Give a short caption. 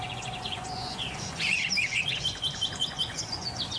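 Several songbirds chirping and trilling in quick runs of short repeated notes.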